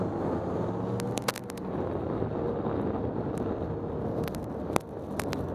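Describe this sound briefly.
Lynx Commander snowmobile engine running under load through deep powder snow, its pitch rising and falling with the throttle. Several sharp knocks sound along the way.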